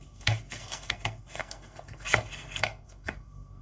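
Irregular clicks and knocks of insulated screwdrivers being lifted out of their box tray and handled, loudest about half a second in and again a little past the middle. A faint steady high tone sits underneath.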